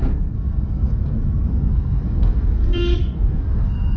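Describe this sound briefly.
Steady low rumble of a car driving on a paved road, heard from inside the cabin.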